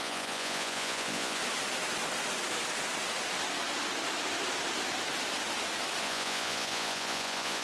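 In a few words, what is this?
waterfall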